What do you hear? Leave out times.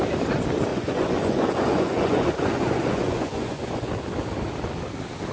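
Surf breaking and washing up a sandy beach.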